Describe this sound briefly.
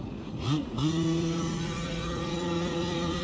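Bartolone-modified Rovan 45cc reed-case two-stroke engine with a Bartolone tuned pipe, in a Losi 1/5-scale monster truck, running at high revs.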